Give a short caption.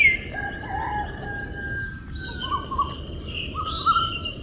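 Several songbirds singing.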